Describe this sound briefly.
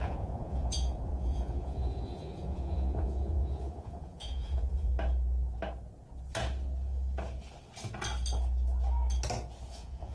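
Metal clinks and knocks from handling the parts and metal casing of an opened computer power supply: about a dozen sharp clicks at irregular intervals.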